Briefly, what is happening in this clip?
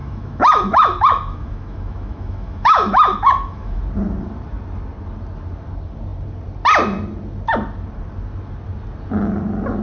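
Dalmatian puppy yipping and barking in its sleep.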